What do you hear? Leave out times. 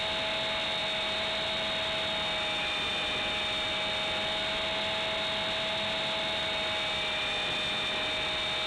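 Blade 400 electric RC helicopter in flight, heard from its own onboard camera: steady high whining tones from the motor and drive over a loud rushing noise of rotors and air.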